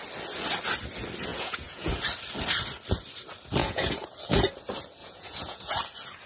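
Footsteps crunching and rustling on a floor of dry twigs and boughs, in irregular strokes about one a second. The loudest stroke comes right at the start, as a fabric bag is picked up.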